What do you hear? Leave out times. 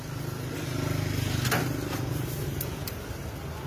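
Street traffic.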